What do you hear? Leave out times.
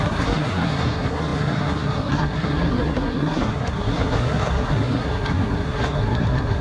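Honda Valkyrie F6C's flat-six engine heard from the moving motorcycle, pulling up through the gears.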